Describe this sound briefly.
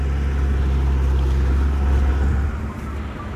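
Mahindra 475 tractor's diesel engine running steadily.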